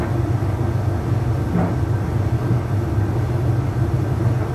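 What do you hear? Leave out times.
Arçelik 3886KT heat-pump tumble dryer running mid-cycle: a steady low hum from its drum, fan and compressor, with a few faint taps from the tumbling laundry.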